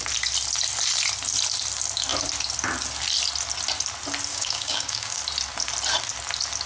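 Cut potato and pointed gourd (parwal) pieces frying in hot oil in a kadhai, a dense steady sizzle full of crackles, with a metal spatula stirring and knocking against the pan now and then.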